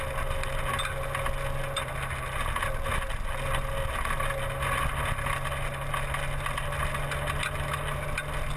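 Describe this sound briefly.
Simca 1000 rally car at speed on a special stage: a steady engine drone with a faint whine that slowly rises and falls, under constant rattling and wind and road noise.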